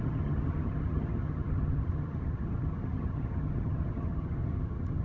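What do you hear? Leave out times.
Steady low rumble of a moving car heard from inside its cabin: tyre and engine noise at a steady cruising speed.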